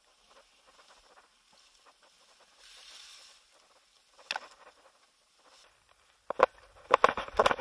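Rustling and crackling of grass, leaves and twigs being brushed through and handled: a short rustle midway, then a dense run of sharp crackles near the end as a leafy branch is grabbed and pulled.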